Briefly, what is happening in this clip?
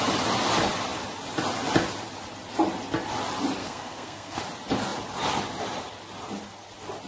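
Wooden spatula stirring and scraping a sticky grated mixture in caramelised sugar syrup around an aluminium wok.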